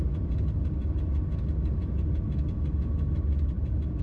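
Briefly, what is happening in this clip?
Steady low rumble inside the cab of an electric freight locomotive running along the main line, with a faint steady whine over it.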